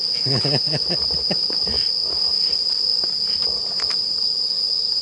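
Night insects calling in a steady, high-pitched chorus.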